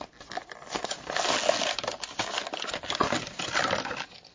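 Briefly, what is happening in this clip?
Clear plastic blister packaging crinkling and tearing as a die-cast toy car is worked out of its card-backed pack.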